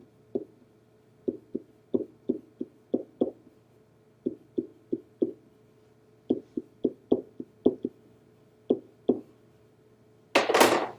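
Pen tip knocking against an interactive whiteboard while letters are written by hand: about two dozen short, dull taps in uneven clusters, one for each stroke touching down. Near the end there is a louder rubbing noise lasting about half a second.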